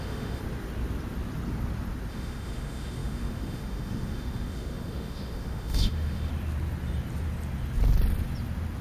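Low steady rumble of wind on a microphone sitting in the grass, with a short flutter about five and a half seconds in as a house sparrow takes off right beside it. A louder low thump follows about two seconds later.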